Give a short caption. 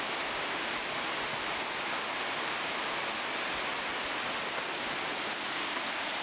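Flowing water rushing steadily in an even hiss, with no change in level.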